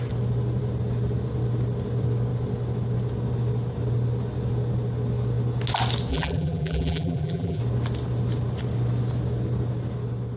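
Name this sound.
slime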